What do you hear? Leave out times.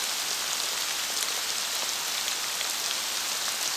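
Steady rain with an even patter of drops: the rain ambience of the raining variation of visionOS's Mount Hood environment.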